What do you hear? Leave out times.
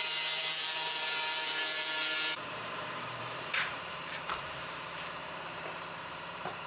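Pleated cartridge-filter cleaning cabinet running a cleaning cycle: after a door latch clicks shut.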